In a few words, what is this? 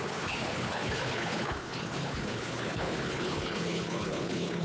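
wok cooking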